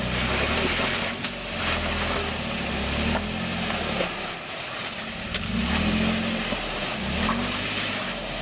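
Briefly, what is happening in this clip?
Toyota Tacoma pickup's engine revving up and easing off over and over as the truck crawls up rock ledges.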